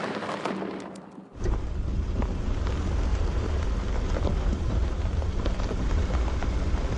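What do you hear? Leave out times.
Tyres of a Porsche Cayenne Turbo crunching over loose gravel on a dirt track, growing louder as the SUV approaches.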